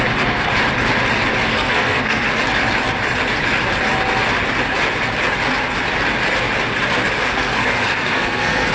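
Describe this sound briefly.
Heavy rain falling onto a flooded street, a steady hiss of drops splashing into standing water.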